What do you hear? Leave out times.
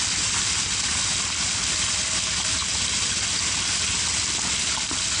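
Steady rush of running water with a faint low hum underneath, and a few faint wet ticks as live tilapia fry flap in a steel bowl.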